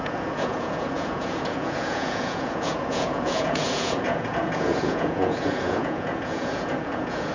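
Roland wide-format print-and-cut machine running, its carriage shuttling across the vinyl in short moves, each heard as a brief whir over a steady mechanical hum.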